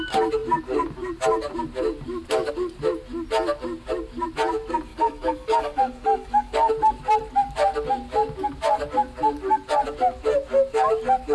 At the theatre square. The sound of the water orchestra's pump organs here performed in a shortly documented session performed by visitors and theatre members.
soundmap d - topographic field recordings and social ambiences